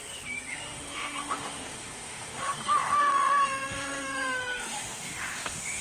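A rooster crowing twice, the second crow louder and longer, with small birds chirping.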